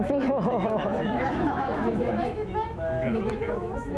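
Several people talking over one another: steady overlapping chatter of a seated group in a large room.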